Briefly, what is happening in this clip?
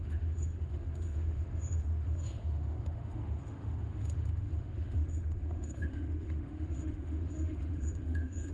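Continuous low rumble of a moving bike on the road, wind and tyre noise.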